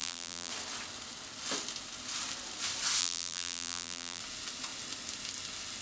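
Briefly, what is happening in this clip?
Meat frying in oil in a nonstick frying pan: a steady sizzling hiss with many small crackling pops. Wooden chopsticks knock against the pan now and then.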